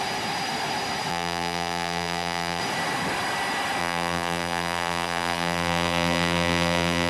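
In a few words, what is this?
jet engine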